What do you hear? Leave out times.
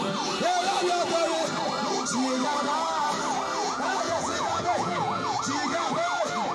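Several vehicle sirens sounding together, each in quick, repeated rising-and-falling glides that overlap steadily, with voices underneath.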